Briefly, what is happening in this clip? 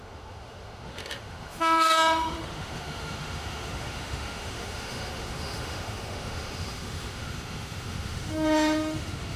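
Commuter electric multiple unit sounding its horn in a few short blasts.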